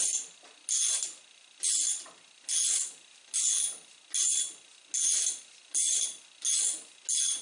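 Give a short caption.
Ratchet wrench clicking in short, even strokes as nuts are run off the threaded stay rods of a cart.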